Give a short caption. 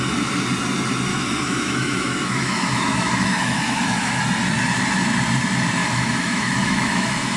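Hand-held brass gas torch burning steadily with a rushing flame noise.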